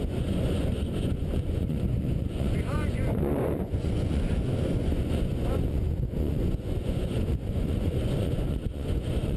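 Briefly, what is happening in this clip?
Steady wind rumble on the microphone of a camera moving fast down a groomed ski run, mixed with the hiss of sliding over packed snow.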